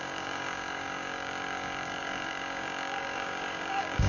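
Milwaukee M18 FUEL SDS-MAX cordless rotary hammer drilling a masonry bit into a concrete sleeper, a steady mechanical run. Near the end it turns louder and deeper, with a heavy pounding added.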